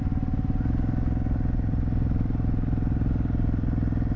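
Kawasaki Vulcan VN750's V-twin engine running steadily while the motorcycle is ridden.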